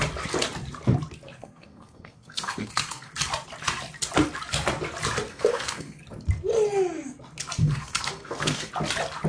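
Bathwater splashing and sloshing in a tub, in quick irregular splashes, as a baby slaps the water. A short voice sound falling in pitch comes about six and a half seconds in.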